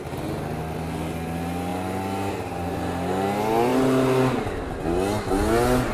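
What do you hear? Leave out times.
Small two-stroke scooter engines revving hard, their pitch sweeping up and falling back over and over as the throttle is opened and closed.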